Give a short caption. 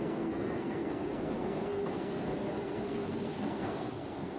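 Keihan 6000-series electric train pulling out of the station: its traction motors whine upward in pitch as it accelerates.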